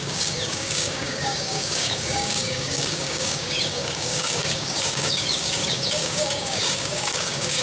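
Short hand broom of dry grass stalks sweeping dry leaves and litter across a dirt floor in repeated swishing strokes, with birds chirping in the background.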